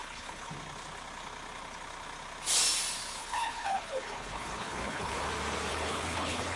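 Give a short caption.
Steady rain falling into standing water, with a heavy truck nearby.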